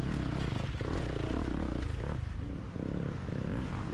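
Off-road racing dirt bike engines revving up and down, loud and continuous.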